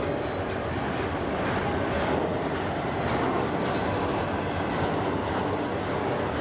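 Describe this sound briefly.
Freight train of autorack cars rolling past close by: a steady, loud rumble of steel wheels on rail.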